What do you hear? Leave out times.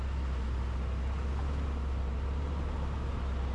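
Diesel engine of a BharatBenz truck running on the road.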